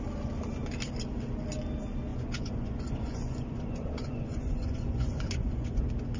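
Hot-stapler plastic welder's glowing staple melting into the plastic: faint irregular crackling over a steady low hum.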